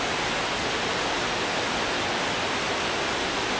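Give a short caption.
Steady, even rushing noise that holds at one level, like falling water.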